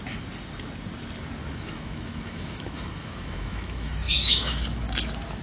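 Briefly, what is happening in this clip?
A fork twirling and lifting sauce-coated spaghetti on a ceramic plate.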